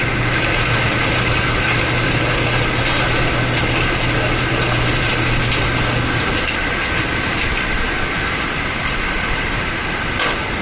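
A machine's steady low hum that stops about six seconds in, over a faint background hiss, with two sharp clicks, one near the start and a louder one near the end.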